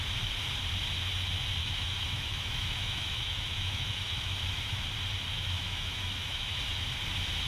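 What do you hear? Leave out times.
Motorcycle riding at a steady cruise: engine running evenly under wind noise.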